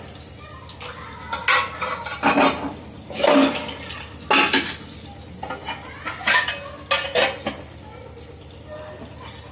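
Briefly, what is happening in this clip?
Stainless-steel kitchenware clanking as it is handled: a ladle knocking against steel bowls, and pots, bowls and tiffin containers set down on the counter.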